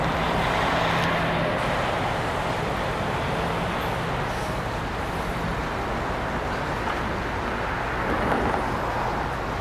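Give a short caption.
City street traffic noise: passing cars and trucks, swelling and fading slowly, with a low engine hum under it through the first two-thirds.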